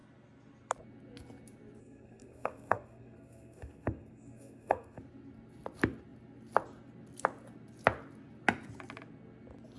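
Chef's knife chopping boiled chicken breast on a wooden cutting board: sharp knocks of the blade on the board, irregular, about one a second, stopping near the end.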